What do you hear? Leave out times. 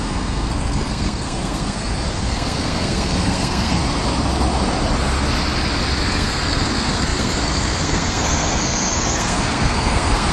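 City road traffic: cars and taxis driving past on a busy street, the noise swelling several times as vehicles go by.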